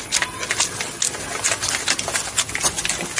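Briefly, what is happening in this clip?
Rice paper crackling and rustling in short irregular clicks as it is rolled by hand around fresh herbs into a spring roll.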